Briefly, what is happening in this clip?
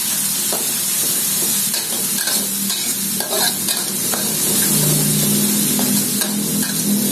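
Raw ground spice paste of chilies, shallots, garlic, candlenut and ginger sizzling steadily as it fries in hot oil in a wok, being sautéed until fragrant. A spatula stirs it and scrapes against the pan now and then.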